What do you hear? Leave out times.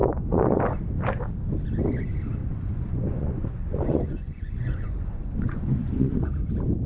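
Strong wind buffeting the microphone over choppy open water: a steady low rumble with irregular louder surges.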